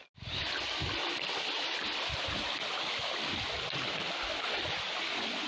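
Stream water running over rock: a steady rushing that starts abruptly just after the beginning, with a few light clicks over it.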